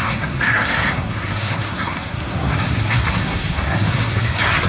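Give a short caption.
Beagle puppies playing in a wire cage: a few short dog sounds and many small clicks and knocks from paws on the plastic slatted floor and bars.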